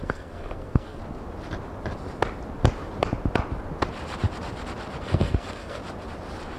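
Stones knocking and scraping against each other as they are handled and fitted into a dry stone wall: a run of sharp clacks through the first few seconds, then mostly rough scraping.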